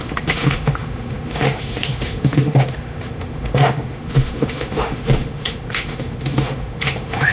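A square of A4 paper being folded and creased by hand, with irregular crisp rustles and small taps as it is handled against the tabletop.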